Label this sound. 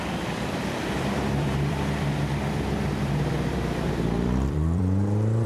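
truck engine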